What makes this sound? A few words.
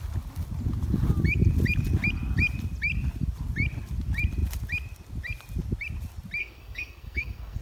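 bird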